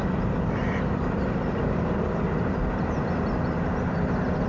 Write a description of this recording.
schiffe, rhein, wasser, fahhrrad, wellen, plätschern